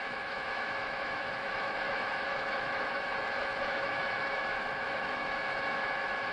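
Colchester centre lathe running steadily: an even machine hum with several constant whining tones.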